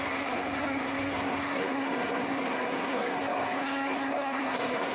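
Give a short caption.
Gas walk-behind lawn mower engine running steadily across the yard.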